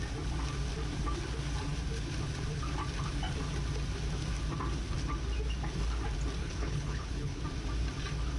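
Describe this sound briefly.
Tractor engine running steadily under load while pulling a disc harrow through a field, with a constant low hum and scattered rattles and clicks.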